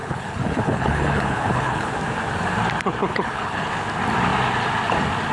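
Nissan GQ Patrol ute's engine running steadily at low revs as it crawls through water-filled mud ruts on large mud tyres, with rain noise over it.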